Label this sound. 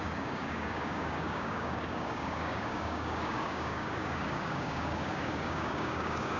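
traffic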